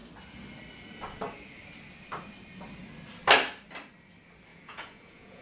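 A few soft footsteps on a tiled floor, then a sharp wooden clunk about three and a half seconds in as a wooden door's handle and latch are worked, followed by a couple of faint knocks.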